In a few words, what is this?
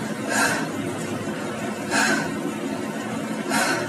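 breathing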